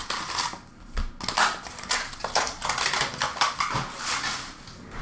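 Hockey card box and pack wrappers being handled and torn open: irregular crinkling and rustling of wrapping, broken by short clicks, the sharpest about a second in.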